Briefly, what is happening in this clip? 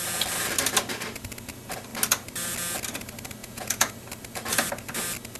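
Irregular clicks and clatter of rotary range switches and knobs being turned on an oscilloscope test bench, as the input voltage and the volts-per-division setting are changed.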